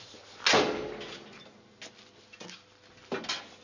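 Heavy armoured steel rear door of a BMP-based vehicle slammed shut under a second in, a loud metallic clang that rings on. Lighter clunks follow later as the other rear door is handled.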